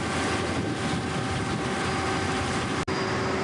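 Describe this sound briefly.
Car ferry's engines droning steadily under a loud rush of noise on deck.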